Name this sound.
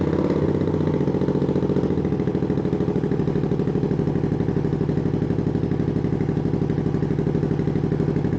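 scooter engine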